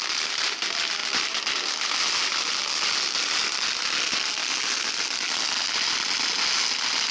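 Ground firework fountain spraying sparks: a loud, steady hiss thick with crackling that cuts off suddenly near the end.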